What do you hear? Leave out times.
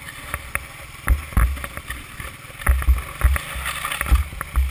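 ATV engine pulling a sled across snow by a tow strap: bumps and knocks of the towed sled over the snow and wind thumping on the microphone.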